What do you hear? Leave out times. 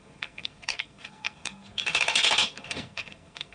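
Tools and circuit boards clicking and tapping on a wooden workbench.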